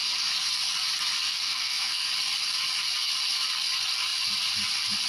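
Recorded sizzle of beef frying in a pan, played through the tiny built-in speaker of a miniature toy frying pan: a steady, thin, tinny hiss with no low end.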